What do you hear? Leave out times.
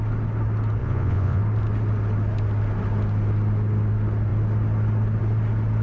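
Car cabin noise at highway speed: a steady low engine drone over tyre and road rush.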